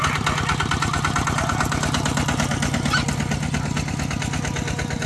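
Two-wheel walking tractor's single-cylinder diesel engine chugging steadily in even pulses as it pulls a loaded trailer across the field.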